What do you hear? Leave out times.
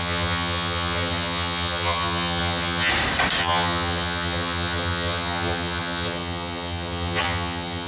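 Industrial thermoforming machine cycling: a steady hiss and hum, broken by short sharp bursts, several of them in pairs, as the platens and clamp frames move.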